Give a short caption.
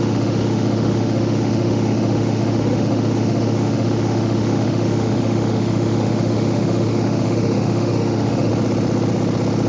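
Light aircraft's engine and propeller droning steadily, heard from inside the cabin.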